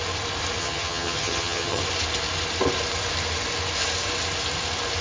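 Onion-tomato masala and potato chunks sizzling steadily in oil in an aluminium pot, with a couple of faint knocks near the middle.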